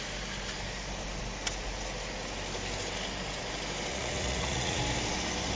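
Car engine and road noise heard from inside the moving car, growing louder about four seconds in as the car speeds up.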